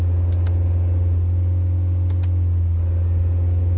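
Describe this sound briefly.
Honda Brio's petrol engine held at about 3000 RPM with the AC compressor engaged, a steady hum heard inside the cabin, with two brief double clicks. The compressor makes this noise only at 2000–3000 RPM, a fault for which it is to be replaced.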